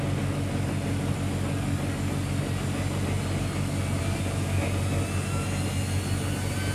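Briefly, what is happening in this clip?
Luxor WM 1042 front-loading washing machine spinning an unbalanced load, a steady low motor-and-drum hum.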